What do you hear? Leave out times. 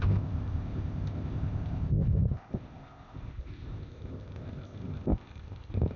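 1965 Oldsmobile Cutlass convertible's 330 V8 running.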